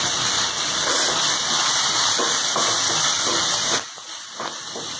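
Chennangi leaves and garlic frying in oil in a kadai: a steady sizzling hiss with a few soft strokes of a wooden spatula. The sizzle drops off sharply about four seconds in.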